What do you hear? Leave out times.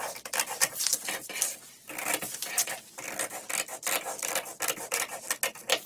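Scissors snipping through folded brown kraft drafting paper in a quick run of cuts, with the paper rustling as it is turned.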